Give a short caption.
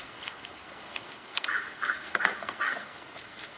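A toothbrush scrubbing paint residue from the red plastic tip guard of an airless spray gun, wet with rinse water, in a run of short, irregular scratching strokes.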